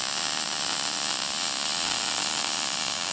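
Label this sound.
welder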